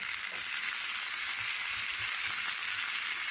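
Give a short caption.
Sliced potatoes, garlic and chopped wild mushrooms sizzling steadily in oil in a hot frying pan.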